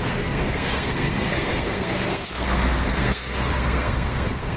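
Diesel engine of a sugarcane-laden truck with trailer pulling up a steep grade as it passes close by: a loud, steady low drone with road noise, broken by a few short hisses.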